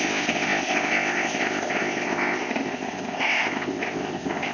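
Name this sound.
fountain firework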